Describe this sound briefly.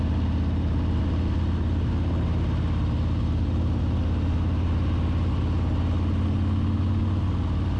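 Harley-Davidson Breakout's Milwaukee-Eight 114 V-twin engine running steadily while riding, heard from the rider's seat.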